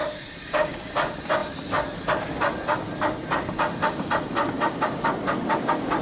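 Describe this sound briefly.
One-foot gauge 0-4-2 tank steam locomotive working.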